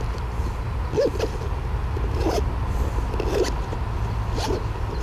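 Zippers on a fabric fishing sling bag being pulled open and shut in several short strokes, over a steady low rumble.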